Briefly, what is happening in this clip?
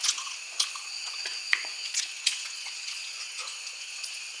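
Close-up chewing and wet mouth smacks of a person eating pork trotter and rice by hand, with short clicks and bites scattered through.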